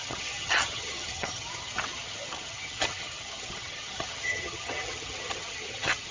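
Footsteps scuffing on a dry dirt path, a few irregular steps and scrapes, the loudest about a second in, over faint background voices of people.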